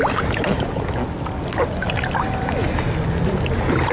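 Water splashing around a capsized sea kayak: a burst of splashes at first, then quieter lapping and small drips while the paddler hangs upside down, and splashing building again near the end as the Greenland paddle sweeps out for the roll.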